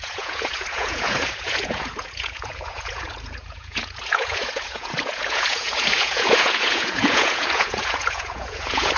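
Shallow muddy pond water splashing and sloshing as hands and legs churn it while groping for fish, irregular and louder from about three and a half seconds in.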